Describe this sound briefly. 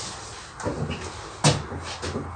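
Rope being threaded through a pulley block: scattered light knocks and clicks with short rustles of the rope.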